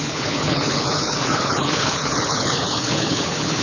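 Confetti blower's fan driving a steady rush of air and confetti out through its tube.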